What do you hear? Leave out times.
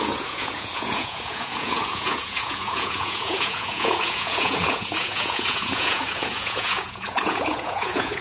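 Water spraying and splashing: a garden hose running in a dog's mouth as she wades and plays in shallow pool water.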